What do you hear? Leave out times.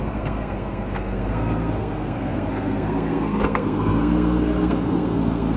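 JCB 3DX backhoe loader's diesel engine working under load as the front bucket pushes mud.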